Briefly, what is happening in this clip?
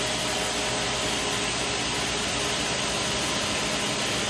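Eisele automatic circular saw running with a steady hum and a held tone, broken by a few sharp clicks.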